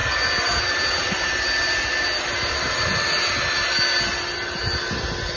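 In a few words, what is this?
ground screw driver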